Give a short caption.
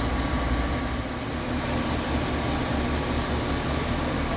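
Fire engines' diesel engines idling steadily.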